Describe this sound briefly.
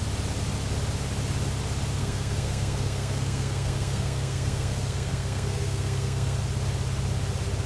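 A tow boat's engine drones steadily under load, its low hum shifting slightly in pitch a few times. It sits under a constant loud rush of wind and churning wake water.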